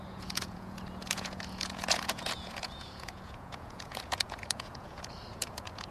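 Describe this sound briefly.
Plastic lure packaging being handled, crinkling and rustling in irregular clicks and crackles.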